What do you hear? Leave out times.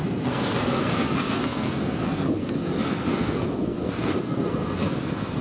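Steady rushing wind noise on the microphone.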